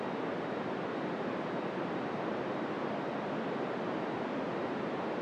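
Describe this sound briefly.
FM radio receiver hiss: steady static on 145.800 MHz with the squelch open and no SSTV tones from the International Space Station coming through.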